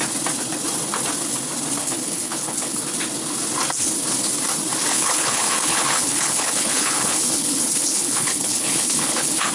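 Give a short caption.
Steady sizzling of food frying in a pan, with scattered light clicks and taps of utensils against a bowl and dishes.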